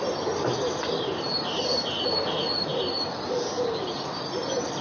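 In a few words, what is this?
songbird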